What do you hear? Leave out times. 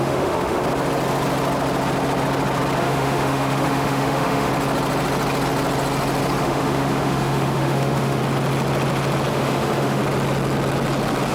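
Helicopter engine and rotor running steadily in flight, heard from inside the cabin as a constant low drone.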